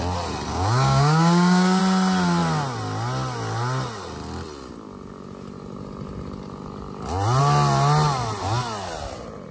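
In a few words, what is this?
chainsaw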